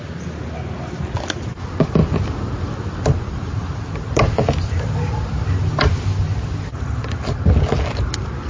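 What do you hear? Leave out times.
Clear green glitter slime being stretched, squeezed and pressed with fingers, giving scattered sharp pops and clicks.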